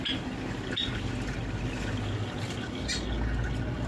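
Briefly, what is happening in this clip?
Hot water and boiled eggshells poured from a steel pot through a plastic colander into a sink, splashing and draining, with clinks of shell and pot.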